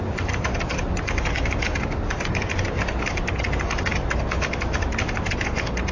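Computer keyboard typing: a quick, uneven run of keystrokes starting about half a second in.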